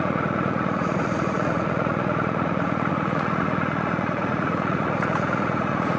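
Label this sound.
scooter engine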